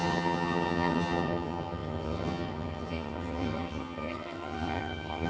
Final March of the easter procession on the streets of Madrid to Iglesia de San Miguel
Night on Sunday the 1th of April
recorded with Zoom H6 and created by Yanti Cornet